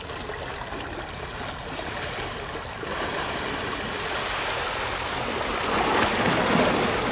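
Sea water washing and swirling against shoreline rocks, a steady rush that grows gradually louder.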